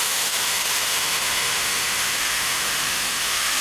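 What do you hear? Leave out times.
Steam locomotive's cylinder drain cocks blowing open, a loud steady hiss of steam and water jetting out beneath the cylinders. This clears condensed water from the cylinders.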